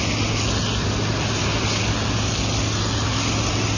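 Garden hose spray nozzle running, a steady hiss of water spray falling on the soil.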